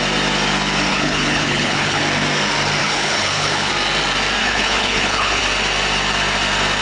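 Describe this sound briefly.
Handheld electric car polisher running steadily, its pad buffing the paint on a car's fender.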